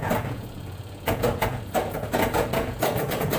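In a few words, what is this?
washing machine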